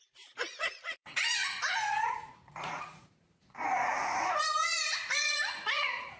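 A puppy in a wire crate yelping and howling, a string of high cries whose pitch glides and wavers. The longest, loudest cries come around the middle, with shorter yelps near the end.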